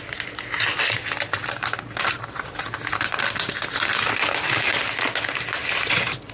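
Paper packet being peeled open and unfolded by hand: irregular crinkling and rustling of the folded paper wrapper as its sticker seal comes away, dying down near the end.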